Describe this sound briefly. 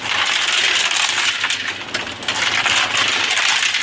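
Concrete mixer running, its turning drum rattling and crunching with gravel and concrete mix inside.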